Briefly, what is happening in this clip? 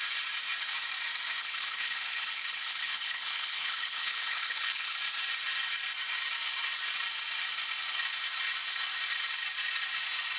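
Clockwork spring motor of a 1950s Japanese Sparky Robot tin wind-up toy running as the robot walks: a steady mechanical whirr of gears inside the tin body.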